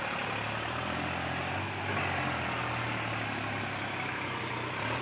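Sonalika tractor's diesel engine running loud, pulling a loaded trolley through mud. It comes up sharply at the start, then holds a steady pitch.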